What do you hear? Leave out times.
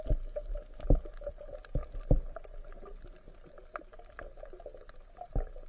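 Muffled underwater sound picked up by a submerged camera: a steady hum with scattered knocks and several louder gurgling swells of water and bubbles.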